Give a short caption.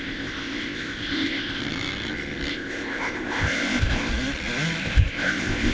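A 2005 Suzuki RM250's two-stroke single-cylinder engine racing around a motocross track, heard onboard. Its pitch climbs and falls again and again as the throttle is worked through the gears, over a loud rushing noise and low thumps.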